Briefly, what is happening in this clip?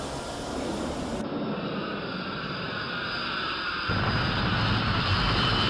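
Jet aircraft engine noise.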